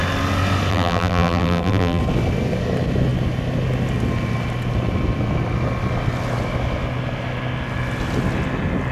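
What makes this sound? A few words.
outboard motor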